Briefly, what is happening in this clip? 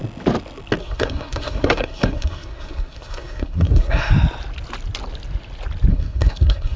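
Hooked catfish splashing and thrashing at the surface beside a kayak. There are scattered sharp knocks and several louder splashy surges over a low rumble.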